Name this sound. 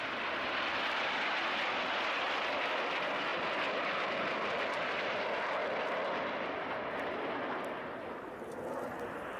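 jet aircraft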